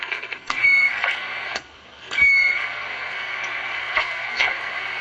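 A 1941 Zenith 6S527 shortwave tube radio hissing with static between stations while its push-buttons are pressed. There are several sharp clicks, and after two of them a high steady whistle comes in and holds for the second half. A faint low hum runs underneath.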